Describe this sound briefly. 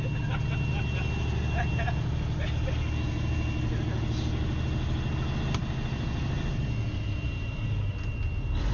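Caterpillar diesel of a 1983 Peterbilt 362 cabover running under load while driving, heard from inside the cab.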